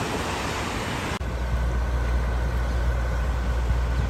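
Rushing floodwater of a swollen river, an even hiss. About one and a half seconds in it gives way abruptly to a louder, steady low rumble with a faint steady high tone.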